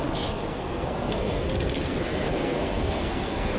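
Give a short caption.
Small surf breaking and washing up a sandy beach, the rush swelling and easing as each wave comes in, with wind on the microphone. A few short sharp clicks stand out now and then.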